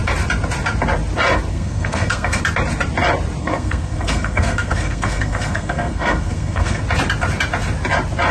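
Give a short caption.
Kitchen knife tapping and cutting through cherry tomatoes on a plastic chopping board, in irregular runs of quick taps.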